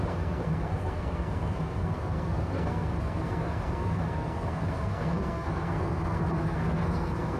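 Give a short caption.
Chichibu Railway electric train running on the line, heard from inside the front of the car: a steady rumble of wheels on rail, with occasional clicks over rail joints and a faint whine that comes and goes.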